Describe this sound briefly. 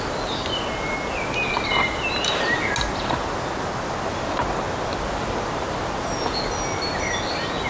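Birds chirping in short spells over a steady, faint outdoor hiss, with a few sharp clicks.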